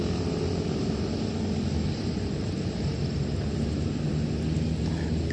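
Steady drone of engine traffic on a road bridge: an even rumbling hum with no break.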